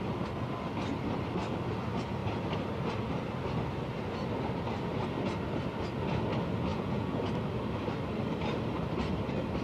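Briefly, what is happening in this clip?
Electric freight locomotive and a string of tank wagons rolling slowly past, with a steady rolling hum and wheels clicking over the rail joints.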